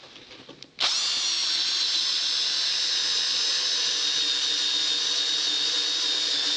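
A 14.4-volt Mastercraft cordless drill starts about half a second in and runs steadily with a high whine, driving a bit into a block of wood. It is powered by a dead nicad battery pack brought back to life by zapping it with a welder.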